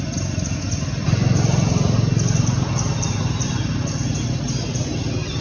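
A motor engine running, growing louder for about a second and a half some one and a half seconds in, under a high-pitched buzz that pulses a few times a second.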